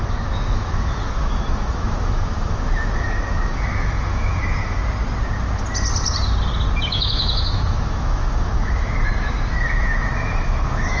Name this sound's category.
Soundscapes > Nature